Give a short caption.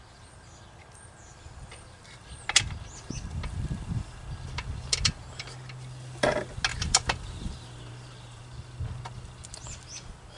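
Scattered sharp metal clicks and clinks of bolts and a ratchet wrench being handled while bolting parts to a lawn mower deck, with a steady low hum underneath.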